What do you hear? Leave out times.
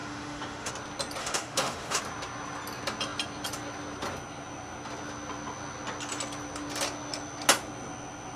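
Automatic cookie-baking machine running: a steady hum under irregular metallic clicks and clacks as the hinged metal mold plates move along the line.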